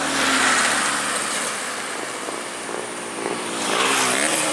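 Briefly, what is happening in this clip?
Diesel trucks labouring up a hill as they pass, with motorcycles among them.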